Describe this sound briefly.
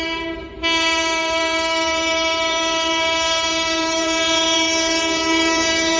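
A long, loud blast of an Indian express train's horn.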